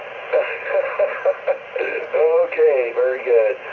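Single-sideband voice received on an Icom IC-718 HF transceiver and heard through its speaker: a thin, narrow voice with no deep or high tones, talking with short pauses.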